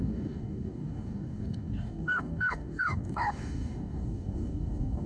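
Month-old puppy whimpering: four short high whines in quick succession about two seconds in, each dropping in pitch, over a steady low rumble.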